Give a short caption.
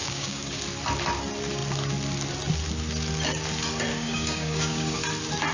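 Chopped vegetables frying and sizzling in an aluminium pressure cooker while a steel ladle stirs them, with frequent sharp scrapes and knocks of the ladle against the pot.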